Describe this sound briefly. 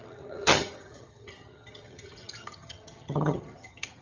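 Dishes and kitchen utensils being handled on a countertop: a few sharp clinks and knocks.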